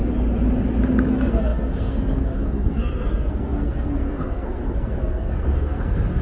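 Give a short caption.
Road traffic on a busy city street.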